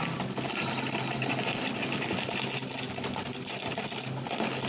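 Scissors cutting open a plastic poly mailer bag, a fast, irregular run of small snips.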